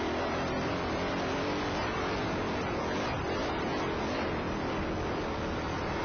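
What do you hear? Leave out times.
Dirt bike engine running under way on a trail, heard close up from a helmet-mounted camera, its note rising and falling with the throttle.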